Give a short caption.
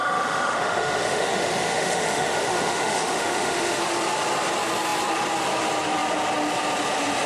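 Sanyo 5000 series electric train running into the platform and slowing, with wheel-on-rail rumble and a motor whine that falls steadily in pitch as it brakes.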